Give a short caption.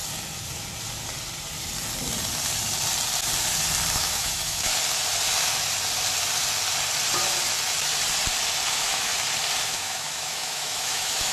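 Fresh leafy greens frying in hot oil in a metal wok: a loud sizzle sets in as they go into the pan and slowly dies down as they wilt.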